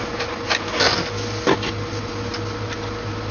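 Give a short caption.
Clicks and rustles from handling a B&K Precision 2703C handheld multimeter: its rotary range selector being turned and its test leads being moved.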